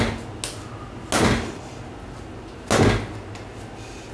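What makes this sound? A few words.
dough slapping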